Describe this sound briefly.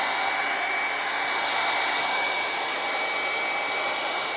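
Hand-held hair dryer switching on and running steadily, blowing air to dry wet acrylic paint on a canvas board, with a steady high whine over the rush of air.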